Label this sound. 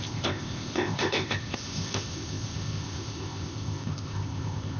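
frying food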